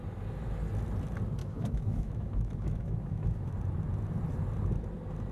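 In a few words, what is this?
car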